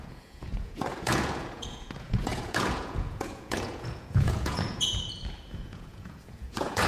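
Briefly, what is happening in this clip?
A squash rally.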